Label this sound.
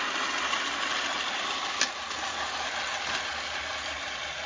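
lawn mower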